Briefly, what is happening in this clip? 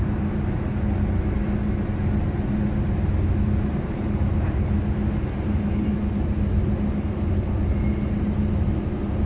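Tugboat's diesel engine running, a steady low drone with a constant hum, and a few faint clicks here and there.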